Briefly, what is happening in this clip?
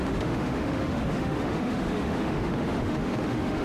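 Trail motorcycle engine running at a steady cruise, with wind rushing over the microphone.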